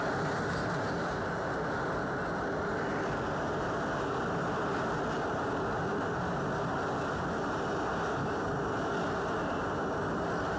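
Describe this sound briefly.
R42 subway car running through a tunnel: a steady, loud rumble, heard from inside the car.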